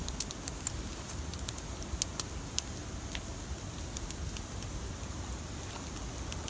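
Wood campfire crackling, with irregular sharp little pops, over a steady low rumble of wind on the microphone.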